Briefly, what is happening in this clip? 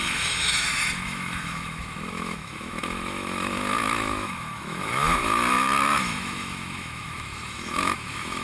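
Honda CRF250R's single-cylinder four-stroke engine revving hard and dropping back again and again as the rider accelerates, shifts and slows around a motocross track.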